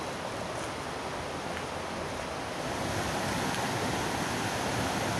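Steady rushing of a small woodland stream flowing over rocks, louder from about two and a half seconds in.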